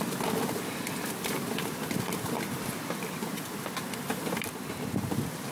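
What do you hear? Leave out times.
Water sloshing in a plastic gold pan as it is swirled by hand, with irregular sharp clicks of sand and small gravel knocking against the pan.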